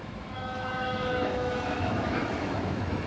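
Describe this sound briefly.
Zamperla motorbike roller coaster train launched and running along its steel track.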